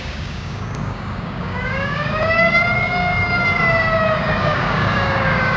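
Air-raid siren starting about one and a half seconds in, winding up to a peak and then slowly winding down, over a steady low rumble.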